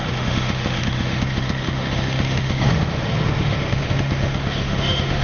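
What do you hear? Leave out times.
Yamaha RX100's two-stroke single-cylinder engine running steadily at idle.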